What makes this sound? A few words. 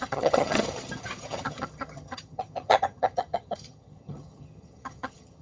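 chicken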